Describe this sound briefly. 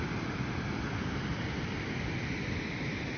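Steady rushing of a mountain river's water pouring and churning over a low weir.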